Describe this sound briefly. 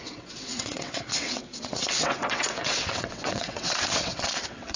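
Sheets of printer paper rustling and crinkling as a page is turned and handled.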